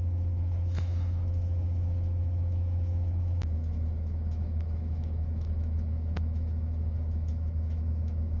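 Steady low rumble and hum inside a Northern Class 170 Turbostar diesel multiple unit on the move. About three and a half seconds in, a steady higher tone stops and the low hum shifts lower. A few sharp clicks come through along the way.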